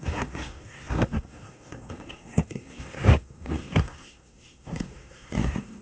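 Cloth wiping marker ink off a whiteboard: a series of quick, irregular rubbing swishes, one with each pass of the hand, stopping near the end.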